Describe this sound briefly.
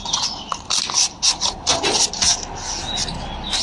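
Fresh banana leaf crackling and rustling as it is folded and pinned shut with a thin wooden skewer: a scattered run of sharp crisp clicks.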